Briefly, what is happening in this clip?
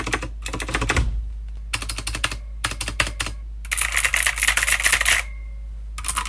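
Typing on the Akko Hello Kitty mechanical keyboard: runs of fast keystroke clacks broken by short pauses, over a steady low hum. The switches give no spring ping.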